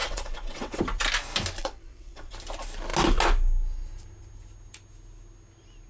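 Things being handled on a workbench: a run of light clicks and rustles, then two sharp knocks close together about three seconds in, after which it goes quiet.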